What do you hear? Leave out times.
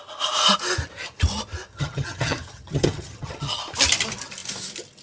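A person breathing hard in irregular panting breaths and gasps, with a few short wordless vocal sounds.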